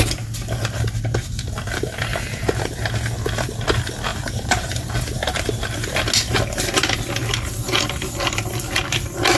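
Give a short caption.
Small hand-cranked die-cutting machine turning, its rollers pressing a metal die and acrylic cutting plates through: a run of irregular small clicks and creaks.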